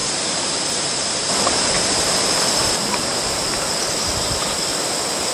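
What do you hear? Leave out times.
Steady chorus of crickets trilling continuously at a high pitch over a soft hiss.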